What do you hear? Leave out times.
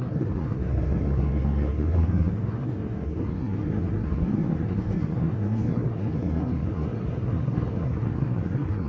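Scania K94 bus's rear-mounted five-cylinder inline diesel engine running under load as the bus drives.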